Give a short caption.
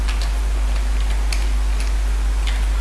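Scattered single computer keyboard keystrokes, a few faint clicks at irregular intervals while code is typed, over a steady low hum.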